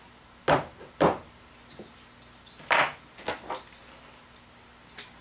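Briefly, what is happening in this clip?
Metal bar clamps clicking and clattering as their sliding jaws are run along the bars and set against a glued-up dovetail drawer, in irregular clicks and rattles with a few louder clattering bursts.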